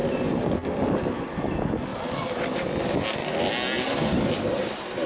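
Several motoball motorcycles' engines running together, revving up and down as the riders chase the ball, with overlapping engine notes rising and falling.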